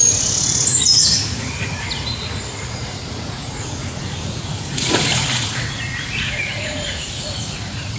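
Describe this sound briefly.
Outdoor birdsong: a small songbird sings in repeated bursts of fast, high trills, and a few brief rushing noises come in between. Mallards are present and may add faint calls underneath.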